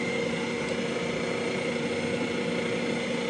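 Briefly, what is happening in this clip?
Electric meat grinder running steadily with a sausage-stuffing tube fitted, forcing ground pork neck into a sausage casing. A constant motor hum with a higher whine above it.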